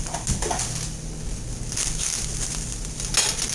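Handling noise from a handheld camera being swung about: rustling and several sharp knocks, the loudest about three seconds in.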